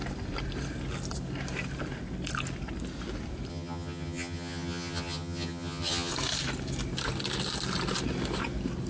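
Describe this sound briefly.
A person chewing a mouthful of Hot Cheetos–coated mozzarella corn dog.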